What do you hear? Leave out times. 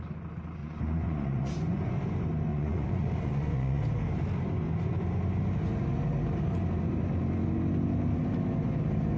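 Irisbus Citelis city bus engine and drivetrain heard from inside the cabin, its pitch rising and falling as the bus speeds up and slows.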